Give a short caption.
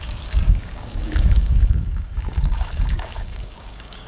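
Water poured from a metal jug into an aluminium pressure cooker, splashing and trickling onto the raw chicken pieces and lentils in the pot.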